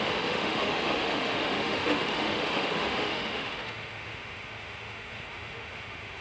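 Tractor diesel engine running steadily, dropping noticeably quieter about three and a half seconds in, with one brief sharp knock about one and a half seconds in.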